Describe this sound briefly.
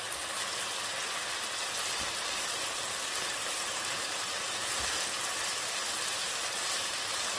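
Food sizzling as it fries in a hot pan.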